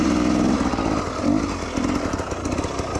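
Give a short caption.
Dirt bike engine running at a steady throttle.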